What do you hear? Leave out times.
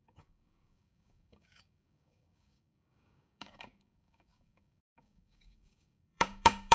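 Metal clicks, clinks and knocks of hand tools against a vintage two-stroke chainsaw's reverse-threaded clutch as it is worked loose, scattered and sparse.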